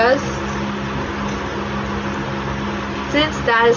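A steady low hum fills a small room, with a woman's voice speaking briefly at the start and again near the end.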